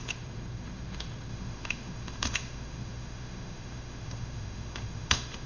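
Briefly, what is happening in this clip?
Computer keys being pressed to step from one chart to the next: faint, scattered single clicks, about a dozen, some in quick pairs.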